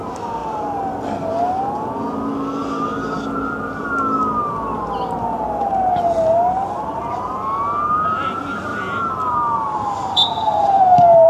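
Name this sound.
siren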